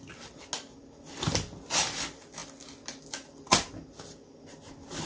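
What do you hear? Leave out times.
A small blade cutting along the packing tape on a cardboard shipping box: irregular scratches, scrapes and clicks of the blade on tape and cardboard.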